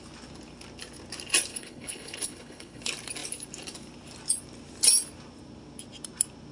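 Light metallic clinks and rattles of small hardware being handled. A scatter of sharp clicks with a short cluster in the middle, and the loudest clink about five seconds in.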